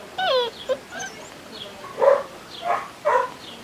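Old English Sheepdog puppies whining and yipping in high, falling cries, then three short, louder barks in the second half.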